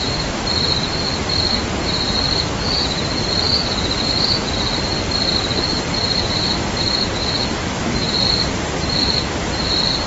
La Bruyère de Saint-Clair, La Hoguette, France - Crickets and Bird scarers Bombs on a quiet night.
Crickets and Bird scarers Bombs in the distance on a quiet night.
Set up: Tascam DR100 MK3, CAD e70 cardio.
France métropolitaine, France, 2 May 2020